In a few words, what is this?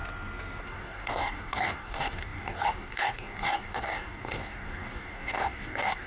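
spoon scraping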